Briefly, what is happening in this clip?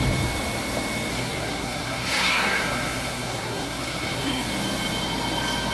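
Fukuoka City Subway 2000 series train heard from inside the car as it brakes into a station and comes to a stop.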